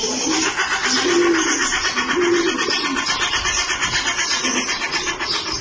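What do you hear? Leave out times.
Raccoon mother and kits calling to each other.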